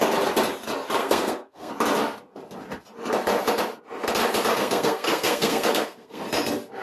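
Body hammer beating a steel car wing's flange against a hand-held dolly: quick runs of many metallic blows with brief pauses between them, flattening out the puckers in the flange.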